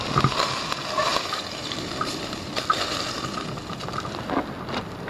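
Water boiling in a pot over a wood campfire: a steady bubbling hiss with scattered sharp crackles and clicks, some from metal tongs in the pot.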